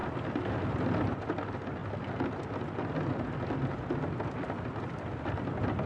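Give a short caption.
Steady rain falling on a window, a dense patter of small drop ticks.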